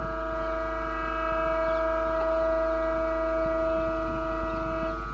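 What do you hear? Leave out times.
Indian Railways electric locomotive sounding a long, steady blast on its air horn as the train approaches.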